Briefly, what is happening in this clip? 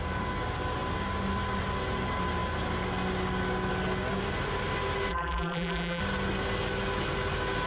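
A long-reach demolition excavator running steadily, its engine and hydraulics giving a constant hum with a high whine.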